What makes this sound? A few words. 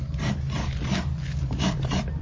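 coconut grater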